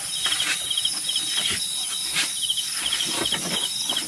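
Crickets chirping in short rhythmic pulses over a steady high insect trill. Now and then comes a light clink or knock from serving utensils in a metal pan.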